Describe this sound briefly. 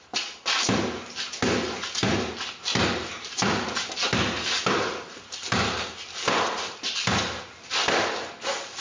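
A walking-stick umbrella repeatedly whacking a heavy punching bag.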